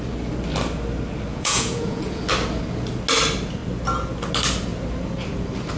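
Small shears snipping the edge of a thin aluminium capacitor stator plate: about six sharp clicks spread over four seconds, two of them louder than the rest.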